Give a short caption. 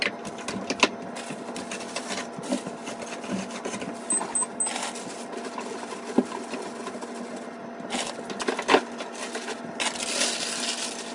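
Groceries being put away into a refrigerator and freezer: irregular knocks and clicks of packages, bottles and containers set on shelves and against the door, with rustling packaging, over a steady hum.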